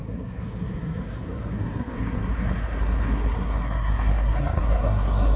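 Wind noise on the microphone over water sloshing as a hand fishing net is pushed through shallow, muddy water; the splashing grows louder about two seconds in.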